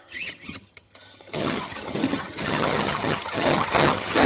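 A 100 lb electric-converted Primal RC Mega V3 trail truck driving through a shallow creek, its tyres churning and splashing water; the loud splashing starts about one and a half seconds in and keeps on.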